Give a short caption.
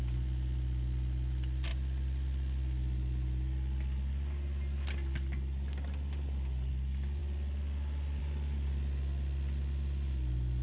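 Excavator's diesel engine running steadily during digging, with a few sharp clanks from the machine at work.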